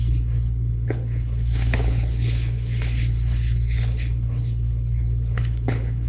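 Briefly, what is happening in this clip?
Chunks of blue-dyed baking soda being crumbled and crushed by hand, making many short, crisp crunches, over a steady low hum.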